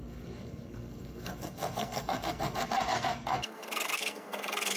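Kitchen knife chopping a bundle of grape leaves on a wooden cutting board. From about one and a half seconds in, the blade strikes the board in a quick run of strokes, about five a second.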